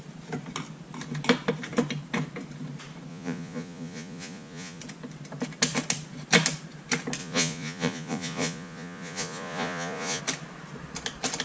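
Irregular plastic clicks and knocks as a chainsaw's plastic top cover is pressed and fitted back onto the saw, coming in quick clusters about five and a half seconds in and again near the end.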